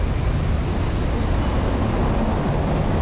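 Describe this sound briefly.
Outdoor street ambience: a steady low rumble and hiss of distant traffic, with wind on the microphone.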